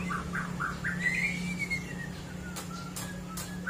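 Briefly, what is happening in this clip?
White-rumped shama (murai batu) calling in short chirped phrases.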